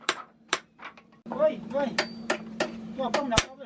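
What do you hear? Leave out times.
Hand hammer striking a red-hot knife blade held in tongs on an anvil.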